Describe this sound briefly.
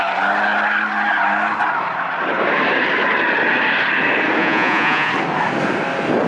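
Several cars driven hard in turn round a tight slalom course, among them a Trabant and BMW 3 Series (E36) cars: engines revving high and dropping off between turns, with tyres squealing and skidding on concrete.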